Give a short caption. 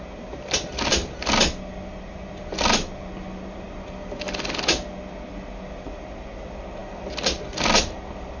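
Union Special 35800 feed-off-the-arm chainstitch machine sewing a denim seam slowly, in short clattering bursts of a few stitches at a time, about fifteen of them at uneven gaps, over the steady hum of its running motor.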